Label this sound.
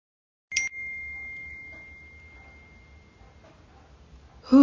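sigh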